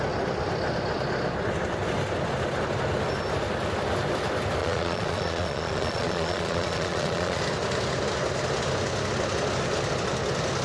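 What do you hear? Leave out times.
Small diesel shunting locomotive's engine running under load as it pushes a dead steam locomotive along the track, with a steady low rumble.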